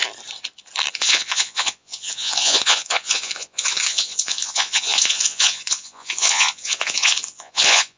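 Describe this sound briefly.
A lollipop's crinkly printed wrapper being peeled and torn off by hand: a run of crackles and rustles.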